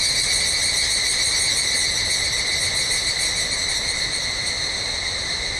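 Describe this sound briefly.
A chorus of insects making a continuous, shrill, high-pitched buzzing drone with no breaks.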